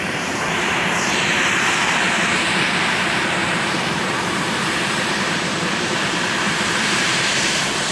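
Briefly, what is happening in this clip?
Turbine of a Viper Jet XL RC model jet running.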